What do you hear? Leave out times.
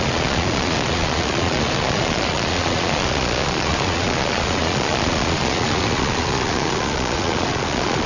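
White water rushing steadily down a stepped concrete weir in a river, an even, unbroken rush of tumbling water.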